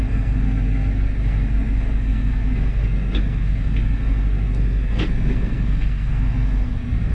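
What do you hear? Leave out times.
Deutz DX 4.70 tractor's air-cooled diesel engine running steadily, heard from inside the cab.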